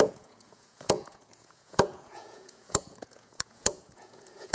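Cold Steel Trail Hawk tomahawk chopping into a dead log: about seven sharp strikes of steel into wood, roughly one a second, with a couple of lighter ones in quick succession near the end.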